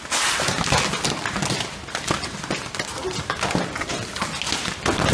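Footsteps over a debris-strewn floor and the rustle and crackle of hanging plastic sheeting being pushed aside, with a few sharp knocks about four and a half seconds in.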